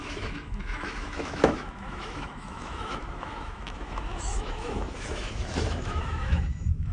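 HPI Venture RC rock crawlers driving over rocks and gravel: tyres crunching and knocking on stone, with one sharp knock a little under two seconds in.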